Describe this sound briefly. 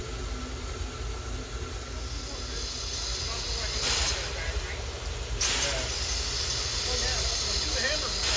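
A 1907 Baldwin narrow-gauge steam locomotive working slowly, over a steady low rumble.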